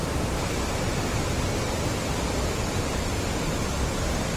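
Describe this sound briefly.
Steady rush of a waterfall and its whitewater cascade pouring over rock.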